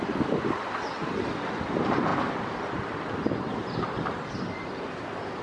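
Gusty wind buffeting the microphone, over a steady rush of outdoor airport noise.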